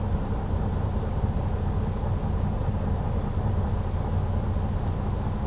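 Detroit DD15 inline-six diesel engine idling steadily, with cylinder 2's injector switched off for a cylinder cut-out test, so the engine runs with that cylinder dropped.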